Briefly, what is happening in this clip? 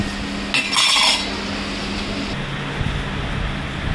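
Steel spoons and ladles clinking and scraping against steel pots and a plate, over a steady low hum.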